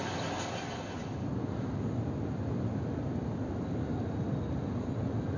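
A faint, steady, low rumble of outdoor background noise with no distinct events. It turns slightly louder and fuller from about one and a half seconds in.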